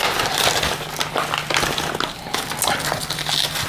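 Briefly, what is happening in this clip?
White packing paper crinkling and rustling as it is unfolded from around a potted plant, with many irregular small crackles.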